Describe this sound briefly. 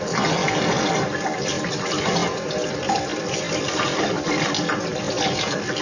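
Tap water running steadily into a sink while green onions are rinsed by hand, with irregular splashing and the rustle of wet stalks being handled.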